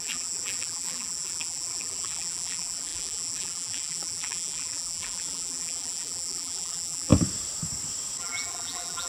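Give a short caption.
Steady high-pitched drone of an insect chorus.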